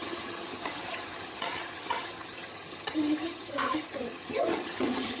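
Ginger-garlic paste and sliced shallots sizzling in hot oil in a large metal pot as they are stirred with a metal spatula. The spatula knocks sharply against the pot a few times.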